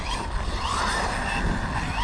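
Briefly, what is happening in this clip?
Brushless electric motor of a VRX Cobra 1/10 RC car on a 4S battery, whining and rising and falling in pitch as the throttle is worked.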